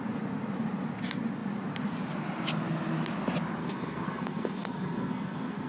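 Steady low background rumble with a handful of short sharp clicks and ticks as a dog roots with its nose in the soil of a flowerpot; the sharpest click comes a little before the end.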